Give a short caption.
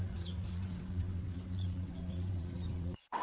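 Several birds calling in turn.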